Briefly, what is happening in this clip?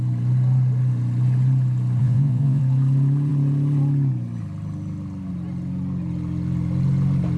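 Lamborghini Aventador Roadster's 6.5-litre V12 with an aftermarket exhaust, standing still.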